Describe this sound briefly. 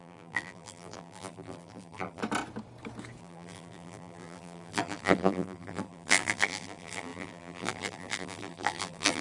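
Irregular sharp clicks, clinks and rattles of hands working the plastic spark plug connectors and ignition leads on a Mercedes M112 engine, in several clusters.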